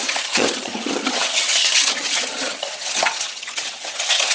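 Bubble wrap crinkling and rustling as it is pulled off by hand, with a couple of sharper crackles, one about half a second in and one around three seconds.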